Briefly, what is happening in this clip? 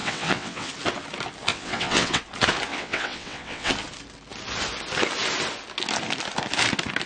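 A plastic carrier bag and paper snack bags crinkling and rustling as they are handled and opened, in irregular bursts.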